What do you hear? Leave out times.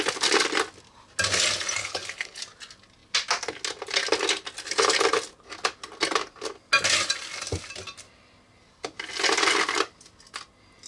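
Ice cubes and salt poured in repeated scoops into a plastic ice cream maker bucket, layering around the canister: about a dozen bursts of clattering and rattling, played back sped up.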